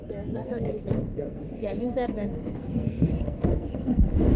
Hartsfield-Jackson Atlanta International Airport, N Terminal Pkwy, Atlanta, GA, USA - At The Security Checkpoint
Arriving at the security checkpoint after waiting in line. This was captured on a Moto G7 Play with the Field Recorder app installed in order to ensure decent audio quality. In this recording, the phone is placed in a bin and brought through the bag checking machine. The acoustics are altered by the placement of the device within the bin. TSA officials and air travelers are heard from all directions.
18 August 2022, ~12:00